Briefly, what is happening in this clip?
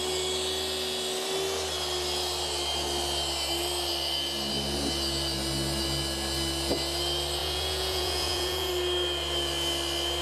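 Electric rotary polisher running steadily against wet-sanded paint.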